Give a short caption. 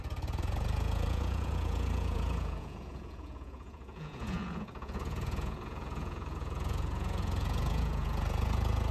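Farmtrac 60 tractor's diesel engine running under load as it works over heaped soil, its loudness swelling and easing off several times as the throttle and load change.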